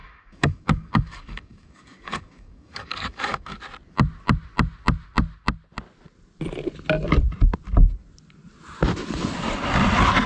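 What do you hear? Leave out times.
Hammer driving nails into birch slab boards.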